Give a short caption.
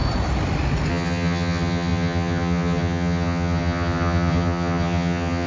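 Diesel tractor engines from a procession of New Holland and John Deere tractors running as they drive slowly past one after another, with tyres hissing on the wet road.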